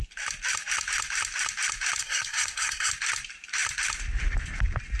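Airsoft electric gun firing a long full-auto burst, an even rattle of about eight shots a second lasting some three seconds, then a few single sharp snaps over low rumble.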